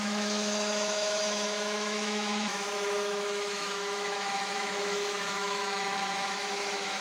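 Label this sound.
sanding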